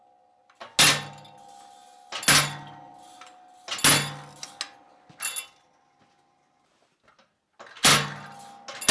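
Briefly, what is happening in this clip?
Hammer blows driving a handled hot punch into a red-hot bar on a punching block: about a dozen heavy strikes in bursts with pauses, each leaving a ringing tone.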